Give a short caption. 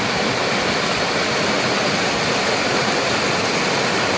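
Shallow mountain stream running over rocks and small cascades.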